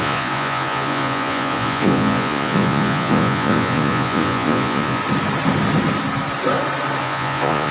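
Hydraulic three-roller pipe bending machine running: a steady hum from its electric motor and hydraulic pump, with several fixed tones, as the rollers curve a steel bar. There is a sharp click about one and a half seconds in.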